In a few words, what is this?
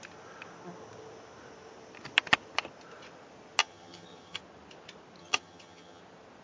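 insect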